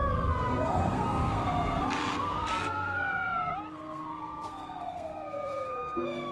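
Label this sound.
siren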